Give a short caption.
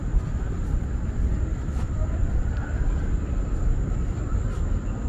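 Outdoor ambience on a walk: a steady low rumble with faint distant voices and a constant thin high-pitched tone.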